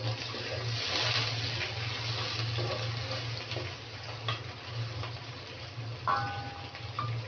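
Sliced onions frying in an aluminium karai, with a hiss of sizzling that swells and fades as a spatula stirs and scrapes them around the pan. About six seconds in, a short metallic ring as a steel bowl touches the pan.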